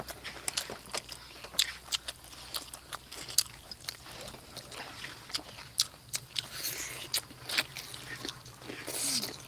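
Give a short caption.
Several people biting into and chewing crispy fried chicken legs in chili sauce: irregular sharp crunches scattered among steady chewing.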